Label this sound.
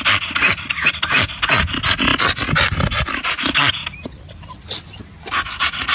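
dog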